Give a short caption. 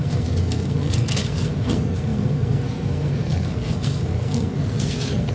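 Steady low hum of the room and microphone, with light, scattered paper rustles from Bible pages being turned at the pulpit.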